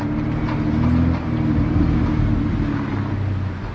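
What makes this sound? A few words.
car engine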